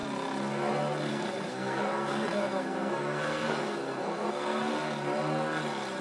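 Radio-controlled Extra 300 aerobatic model plane's motor running in flight, its pitch rising and falling with repeated throttle changes during the manoeuvres.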